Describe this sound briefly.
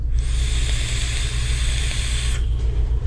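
Vaping on a dual-18650 box mod topped with a Tugboat V2 dripping atomizer: hissing of air and vapour drawn through the atomizer and breathed out. The hiss comes in two stretches with a short pause between.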